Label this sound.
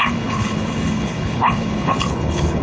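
dog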